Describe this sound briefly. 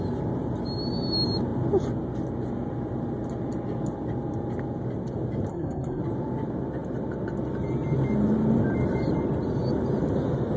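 Steady road and engine noise heard from inside a moving car.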